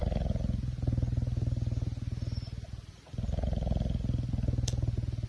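Caracal purring steadily, up close, while suckling on a person's thumb. The purr runs in two long stretches with a short break a little past halfway, and there is a small click about four and a half seconds in.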